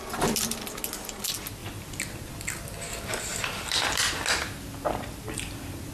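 Close-up eating sounds: chewing with wet, sticky mouth clicks, and fingers picking through sauce-covered fries in an aluminium foil tray. There is a burst of louder clicks a little past three and a half seconds in.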